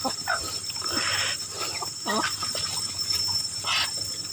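Chickens clucking faintly while they forage, a few short scattered calls, over a steady high hiss.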